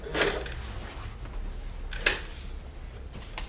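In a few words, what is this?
receipt printer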